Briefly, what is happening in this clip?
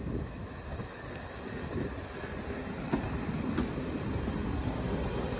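British Rail Class 108 diesel multiple unit drawing into the station, its underfloor diesel engines and wheels rumbling.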